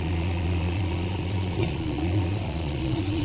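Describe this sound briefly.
JCB 3DX backhoe loader's diesel engine running steadily as the backhoe arm digs.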